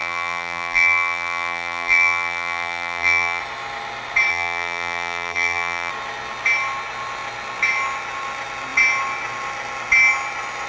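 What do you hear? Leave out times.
O scale model trains running on a layout.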